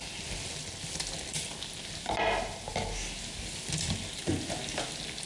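Stew sizzling steadily in a pan on an electric hob, with a sharp knock about two and a half seconds in and a few lighter clicks from the pan being handled.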